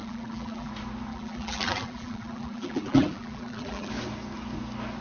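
A person moving about and handling things over a steady low hum: a short rustle about two seconds in and a single knock a little after three seconds.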